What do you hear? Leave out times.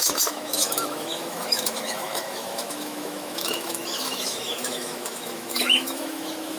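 Light metallic clicks and clinks from a spoked motorcycle wheel being handled and turned on a homemade iron truing stand.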